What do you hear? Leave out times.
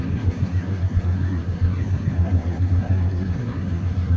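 Lobster boat's engine running steadily, a low, fast, even throb.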